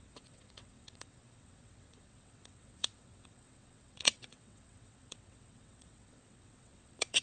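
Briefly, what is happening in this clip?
Scattered light metallic clicks of a small screwdriver working a screw in an iPhone 6's logic board and frame.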